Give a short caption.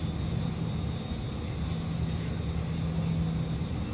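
Alstom Movia R151 metro train standing at a station with its doors open: a steady drone from the train's equipment.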